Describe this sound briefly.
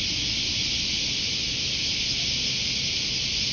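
Steady, high-pitched hiss of an insect chorus, unchanging in level, over a faint low rumble.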